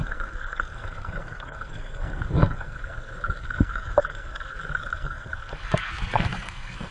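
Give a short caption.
Fountain water heard through a GoPro's waterproof housing: a faint steady splash.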